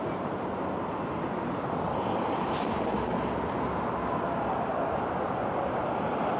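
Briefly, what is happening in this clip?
City street traffic: cars driving through an intersection, swelling and fading as they pass.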